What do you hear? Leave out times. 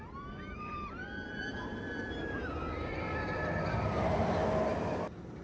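Roller coaster on the move.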